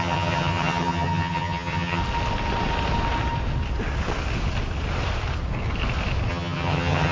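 Wind buffeting the microphone of a camera carried by a moving skier, a steady low rumble, with the hiss and scrape of skis sliding and turning over packed groomed snow.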